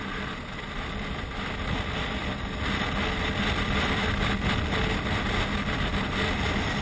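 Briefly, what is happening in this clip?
Touring motorcycle engine pulling away.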